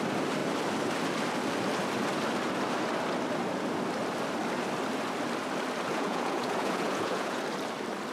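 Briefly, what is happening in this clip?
Small ocean waves washing and swirling among shoreline rocks.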